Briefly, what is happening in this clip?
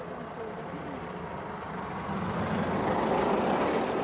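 A motor vehicle's engine running with a steady low hum.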